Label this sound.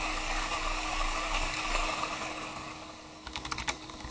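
keyboard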